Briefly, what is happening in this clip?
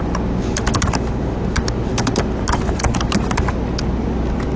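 Typing on a computer keyboard.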